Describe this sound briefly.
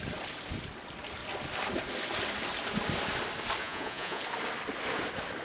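Wind gusting on the microphone over choppy water lapping in the shallows.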